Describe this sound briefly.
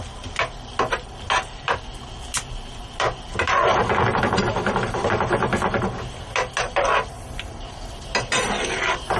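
A utensil tapping and scraping against a pan as mascarpone cheese is stirred into a cream sauce: scattered single taps.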